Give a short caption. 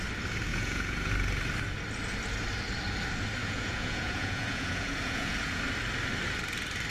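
Onboard sound of a go-kart engine running at racing speed, with the tyres squealing through corners.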